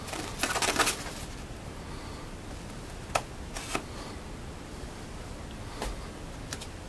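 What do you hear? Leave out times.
Scissors snipping into a quilted nylon coat, sharp snips mixed with the crinkle of the slick fabric.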